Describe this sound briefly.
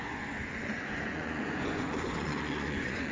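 Cars driving past and over the railroad crossing.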